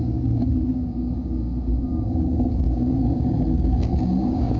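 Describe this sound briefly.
Car engine and road noise picked up by a camera mounted on the front of the moving car: a steady rumble.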